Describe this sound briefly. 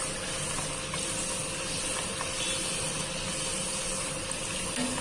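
Hot oil sizzling steadily around a wheat-flour puri deep-frying in a pan, with a few faint pops.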